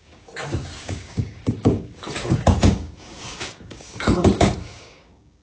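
Rapid knocks and taps against the side of a bathtub, in a burst of about two seconds and then a shorter one near the end.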